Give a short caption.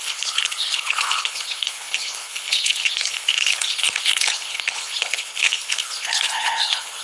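Kittens crunching dry cat kibble: a continuous patter of small crisp crunches and clicks.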